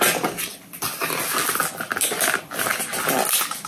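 Paper rustling and sliding as a large hardcover picture book's page is turned and the spread pressed open, in irregular bursts.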